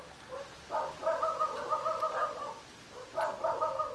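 An animal calling: three drawn-out, wavering calls, the second and third each about a second and a half long.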